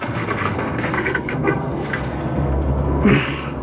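Clicks and rattles of gym weight-machine equipment being worked, with a low rumble building and a brief hiss near the end.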